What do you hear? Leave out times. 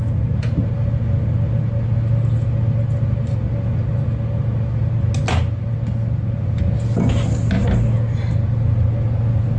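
Scattered knocks and clatters of kitchenware being handled on a counter: a knife and citrus halves on a plastic cutting board, the board being moved, and a stainless-steel mixing bowl set down.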